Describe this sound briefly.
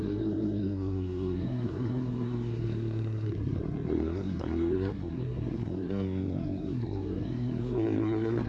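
Pit bike's small single-cylinder four-stroke engine running under way, revving up and down over and over as it is ridden.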